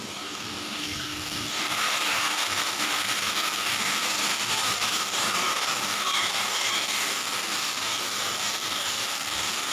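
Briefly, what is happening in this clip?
Fire sprinkler system spraying water over a transformer.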